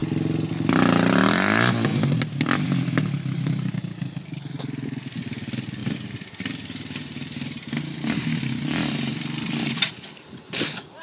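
Sport quad (ATV) engine revving hard while the front wheels are lifted in a wheelie, rising in pitch about half a second in, then running more faintly as the quad rides away across the field. A brief rush of noise comes near the end.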